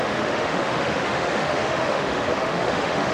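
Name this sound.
ocean waves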